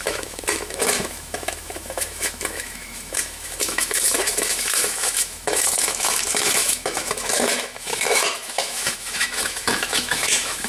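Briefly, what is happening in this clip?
Plastic wrapping crinkling and tearing as a trading card box is unwrapped and opened, with foil card packs handled and set down on a hard table.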